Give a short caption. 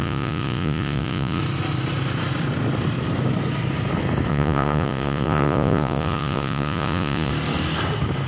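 Vehicle engines running steadily close by, a low continuous hum, with people's voices mixed in.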